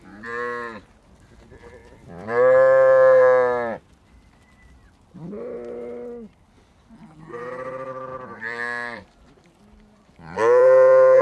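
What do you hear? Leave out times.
Sheep bleating in a flock.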